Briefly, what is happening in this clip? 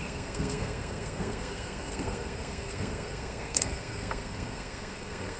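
2014 OTIS escalator running, a steady mechanical hum under a rumble of rail-station noise.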